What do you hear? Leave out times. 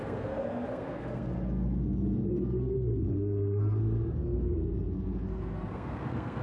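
Luxury cars driving off in city traffic: engines running and pulling away, with road noise.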